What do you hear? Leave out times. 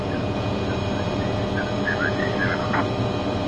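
Cockpit noise of an MD500E helicopter in forward flight: the Rolls-Royce 250-C20B turbine's steady high whine over the dense drone of engine and rotors.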